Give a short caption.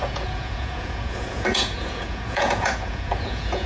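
Wrench supplied with the workbench casters clicking against the axle nut and the steel caster mounting bracket as the nut is tightened by hand, in short irregular clicks, some in quick pairs.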